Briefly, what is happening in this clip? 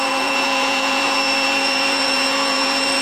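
Active VE52 electric pressure washer running with the trigger held, spraying into a lidded bucket: a steady motor-and-pump whine over the hiss of the water jet.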